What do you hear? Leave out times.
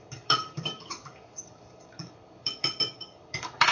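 Metal fork clinking against a ceramic bowl as it stirs a liquid broth-and-butter injection mixture.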